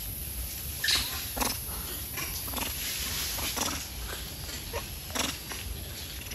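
Macaque calls: a string of short, high squeaks and chirps at irregular intervals, roughly one or two a second, over a low steady rumble.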